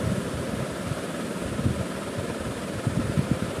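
Low, gusty rumble of wind noise on the microphone, rising and falling irregularly with no distinct strokes or tones.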